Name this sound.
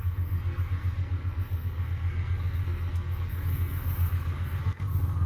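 freight train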